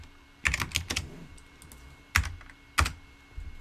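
Keystrokes on a computer keyboard: a handful of scattered key presses with pauses between them, the two loudest about two and a half and three seconds in.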